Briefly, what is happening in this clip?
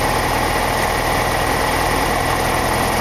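Light aircraft's engine and propeller droning steadily, heard inside the cockpit on final approach.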